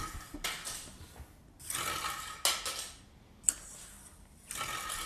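Plastic propeller of a 3D-printed rubber-band plane whirring in several short bursts, with a knock near the start and two sharp clicks in the middle.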